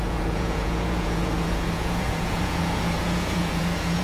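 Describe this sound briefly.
Large diesel farm tractors running steadily at working revs while a forage wagon unloads chopped corn silage into a silage bagger, a loud continuous machinery drone.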